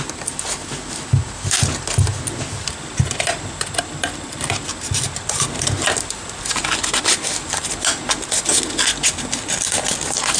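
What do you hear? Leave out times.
Glued display module of a Samsung Galaxy J7 (2016) being pried and peeled off its phone frame: irregular clicks, crackles and tearing of the softened adhesive. It comes away with difficulty.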